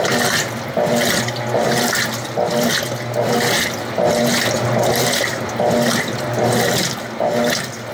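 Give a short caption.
Colormaq LCA11 Black top-loading washing machine agitating a load of cloths and towels in rinse water.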